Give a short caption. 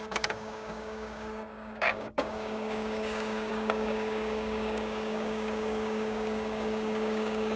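A steady mechanical hum, two low droning tones over an even hiss, that starts abruptly.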